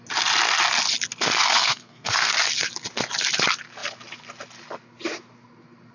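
Foil wrapper of a Panini Prizm football card pack crinkling and crumpling in the hands, in three crackly bursts of about a second each, then a few softer rustles.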